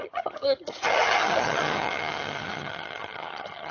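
A car engine starting about a second in, its revs rising and then falling back as it settles to running.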